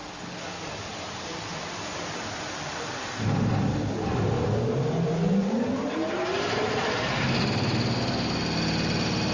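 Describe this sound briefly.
Automatic carpet washing machine.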